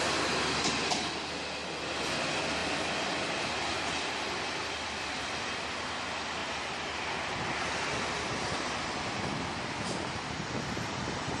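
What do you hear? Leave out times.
A Kantō Railway KiHa 0-series diesel railcar moving along the platform and passing close by, its diesel engine humming steadily under a wash of wheel and rail noise.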